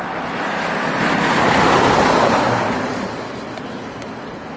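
A car driving past on the street: tyre and engine noise swells to a peak about two seconds in, then fades away.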